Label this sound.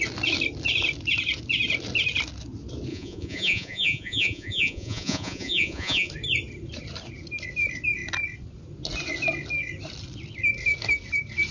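bird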